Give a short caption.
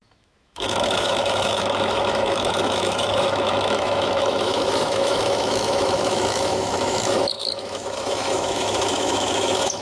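Einhell BT-BD 401 bench drill press running.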